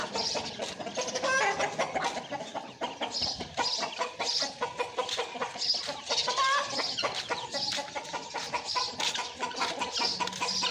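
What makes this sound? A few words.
duckling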